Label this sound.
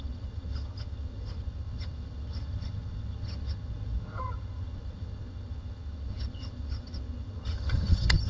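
fishing reel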